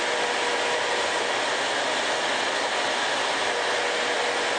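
Electric nail drill whirring with a sanding band bit against a natural fingernail, over the steady rush of a nail dust collector fan, with a steady hum through it.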